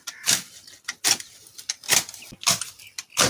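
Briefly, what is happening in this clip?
Hand sickle slashing into woody shrubs on a stone wall.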